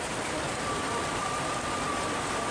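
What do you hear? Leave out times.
Heavy rain pouring and floodwater rushing across the road in a steady roar.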